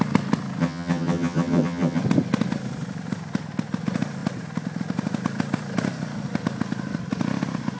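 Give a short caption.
Montesa trials motorcycle engine running and being revved in short blips as the bike rides off across the grass, growing quieter as it moves away.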